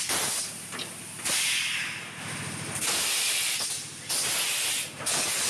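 Fully pneumatic PET jar blow-moulding machine cycling: several loud hisses of compressed air of varying length, each starting sharply, as its valves blow and exhaust, over a steady low machine hum.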